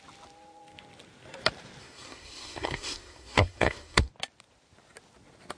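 Footsteps pushing through dry prairie grass and brush, with a run of sharp crunches and snaps in the middle. Near the start a short steady tone sounds for about a second.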